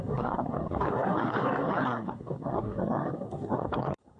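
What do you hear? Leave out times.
Wind buffeting the microphone in loud, uneven gusts.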